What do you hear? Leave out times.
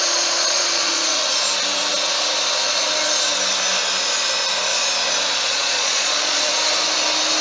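Electric sliding compound miter saw running steadily while its blade cuts red oak boards.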